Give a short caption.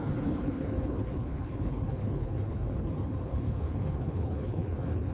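PDQ Razor touch-free car wash gantry working over the car, heard from inside the cabin: a steady rush of water spray and machinery over a constant hum.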